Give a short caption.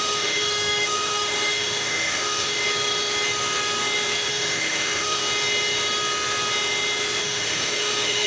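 Romaxx CNC router spindle running with an end mill cutting a circular pocket in very hard lignum vitae: a steady machine whine with several fixed tones over a constant cutting hiss.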